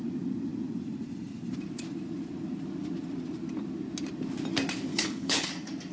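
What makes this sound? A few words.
forging press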